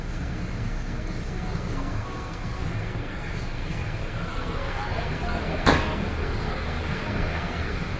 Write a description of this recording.
At the roadside, Various shops voices, Traffic Sound